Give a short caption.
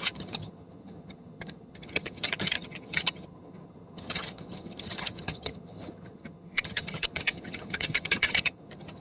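Scattered handling noises: light clicks, scrapes and crinkling from stick-on backsplash panels being fitted behind a stove.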